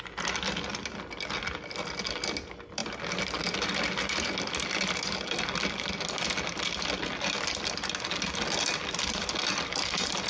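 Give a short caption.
Long plastic spoon stirring ice in a glass pitcher of peach agua fresca: rapid, irregular clinking and rattling of ice and spoon against the glass.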